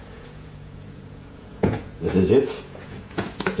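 Low room tone, then a single sharp click about two seconds in, followed by a man's voice in short snatches and a few lighter clicks.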